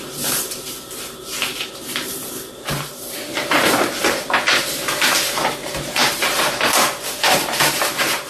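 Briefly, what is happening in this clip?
Sheets of paper being folded and creased by hand.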